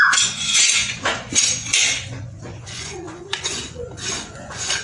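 Farrier's metal hand tools working a horse's shod hoof: a series of short scraping, clinking strokes, about two a second.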